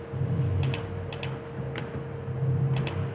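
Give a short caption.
Scattered computer keyboard keystrokes and mouse clicks, a few at a time, over a faint steady hum.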